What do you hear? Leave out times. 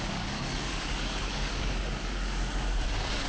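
Road traffic passing on a wet city street: a steady hiss of tyres on the wet road.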